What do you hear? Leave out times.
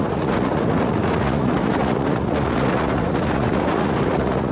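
Passenger train coach running at speed, a steady rumble of wheels on rail with wind buffeting the microphone at the open doorway.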